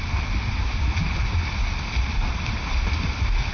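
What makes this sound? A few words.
water splashing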